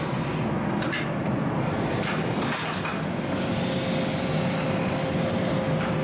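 Gas-fired forge running with a steady rushing noise, with a few faint clinks; a steady hum comes in about three seconds in.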